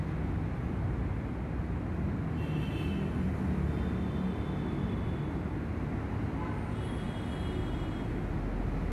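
Steady rumble and hum of workshop machinery running, with a few faint high-pitched squeals.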